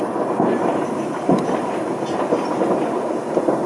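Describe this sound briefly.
Distant New Year fireworks: a continuous rolling rumble of overlapping bangs.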